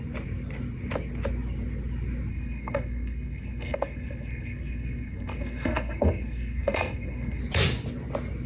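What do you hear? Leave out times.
Scattered clicks, knocks and scrapes of a hand-turned skate wheel tool working on a roller skate's wheel, bearings and axle as the wheels are changed; a few sharper knocks stand out.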